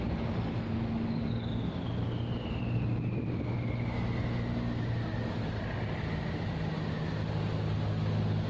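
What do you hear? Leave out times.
Boat engines running steadily.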